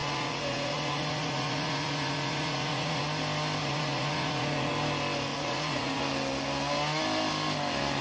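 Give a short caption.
Two-stroke Husqvarna chainsaw running under load, its bar held against a log spinning on a lathe to shave it round.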